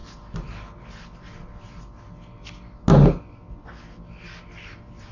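Wooden rolling pin rolled back and forth over bread dough on a wooden worktop, making soft, repeated brushing strokes. One loud thump against the wooden board comes about three seconds in.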